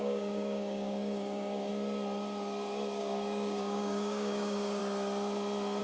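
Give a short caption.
Kioti DK6010 tractor's diesel engine running steadily under load while it drags a subsoiler shank through the soil, with a few sharp metallic clicks.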